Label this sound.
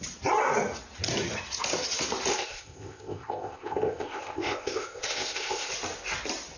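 dog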